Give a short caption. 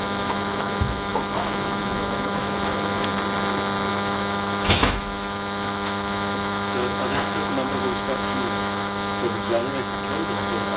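Steady electrical mains hum with many evenly spaced overtones.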